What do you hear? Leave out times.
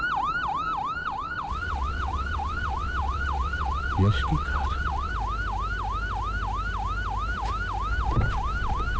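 Police car siren in a fast yelp.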